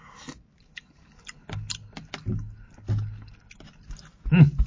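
A spoon clicking and scraping against a plastic container as a spoonful of smoked-clam chowder is scooped up and tasted, with chewing sounds between the clicks. A brief louder low sound comes near the end.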